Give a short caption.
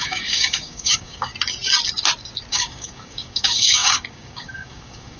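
Small silver-coloured craft embellishment pieces clinking and scraping together as they are tipped from a small plastic container into a palm and sifted by fingers, with scattered light clicks and rustles.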